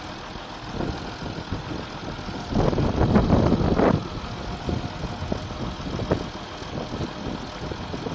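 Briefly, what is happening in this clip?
Belarus 1221 tractor's six-cylinder diesel engine running steadily, with several short louder bursts over it.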